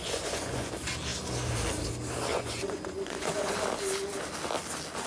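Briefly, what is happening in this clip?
Cotton lighter wool being pulled apart and packed into a brass lighter body by gloved fingers.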